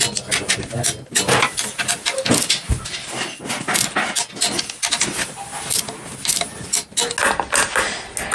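Ratchet wrench clicking in quick irregular runs as bolts on the camshaft bearing caps of a Ford Transit diesel cylinder head are run down.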